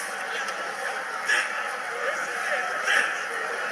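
Indistinct voices and brief shouts from a crowd over a steady hiss, with no clear words.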